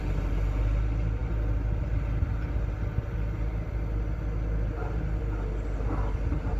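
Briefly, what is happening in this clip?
Diesel engines of hydraulic crawler excavators running steadily.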